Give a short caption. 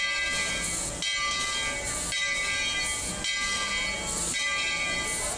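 Steam locomotive No. 12 hissing steam.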